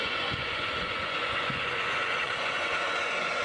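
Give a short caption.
RC scale model excavator (Damitz RH 6.6) running, a steady mechanical whine made of several tones that rise and fall together as the machine is worked.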